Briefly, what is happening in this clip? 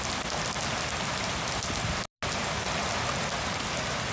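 Steady gentle rain falling on wet grass, puddles and tree leaves, with scattered single drops ticking a little louder now and then. The sound cuts out for an instant late on.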